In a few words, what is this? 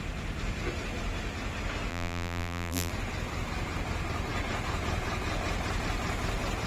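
crane engine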